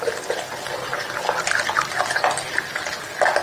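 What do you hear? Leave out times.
Fork beating raw eggs with chopped tomato, green onion and green chillies in a glass bowl.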